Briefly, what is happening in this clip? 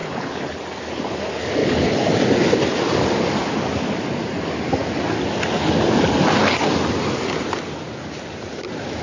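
Small sea waves washing in over rocks and pebbles at the water's edge.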